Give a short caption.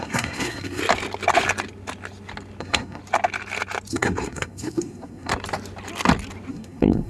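Scattered clicks, knocks and jangling rattles inside a Toyota Land Cruiser's cab as it creeps along, over a low steady engine hum.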